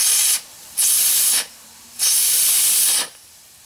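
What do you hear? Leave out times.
Live steam hissing from a small upright boiler's steam injector as it is being started, coming in about six loud on-and-off blasts.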